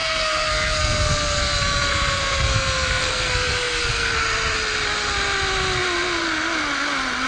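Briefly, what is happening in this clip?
Zipline trolley pulleys whining along the steel cable: one steady tone that falls slowly in pitch as the rider slows. Under it runs a low rumble of wind.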